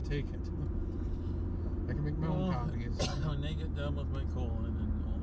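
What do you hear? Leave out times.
Steady low rumble of a car's engine and tyres on the road, heard from inside the cabin while driving at city speed.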